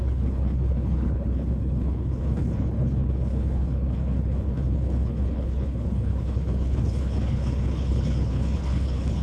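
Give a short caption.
Semi truck's diesel engine running at low speed with a steady low rumble, heard from inside the cab as the truck creeps forward.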